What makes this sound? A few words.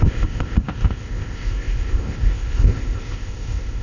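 bicycle riding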